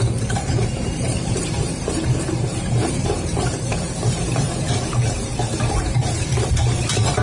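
Wire whisk beating a thin mixture of custard powder, sugar and water in a stainless steel saucepan: steady liquid swishing with light ticks of the whisk wires against the pan, a little louder near the end.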